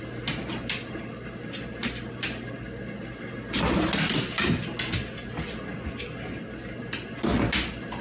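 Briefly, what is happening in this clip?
Cardboard box knocking and scraping as a cat moves about inside it: scattered light taps.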